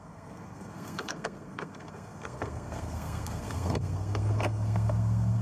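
Sharp clicks and knocks of a camper's compartment door and its new thumb-lock latch being worked and shut to test the latch, under a low vehicle engine hum that grows louder over the second half.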